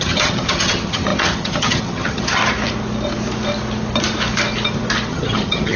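Small wire whisk stirring dry baking soda and cornstarch in a glass bowl, making many light, irregular clicks and scrapes against the glass.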